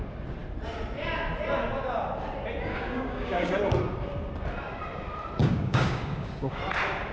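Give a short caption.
Players' voices calling out across an indoor five-a-side pitch in a large, echoing hall.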